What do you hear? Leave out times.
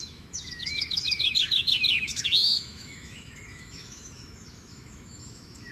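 Songbirds chirping and singing in rapid trills.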